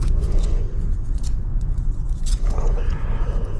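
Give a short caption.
Steel feeler gauge blades clicking and scraping as they are picked from the set and slid into the gap between camshaft base circle and bucket tappet to check valve clearance. A steady low hum runs underneath.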